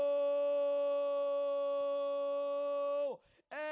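A football commentator's long drawn-out goal cry, one high note held steady for several seconds that drops and breaks off a little past three seconds in. After a short pause, a second, shorter shout slides down in pitch near the end.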